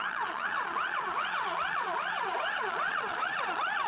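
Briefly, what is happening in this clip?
Sirens of several fire engines on an emergency run: fast rising-and-falling wails overlapping one another.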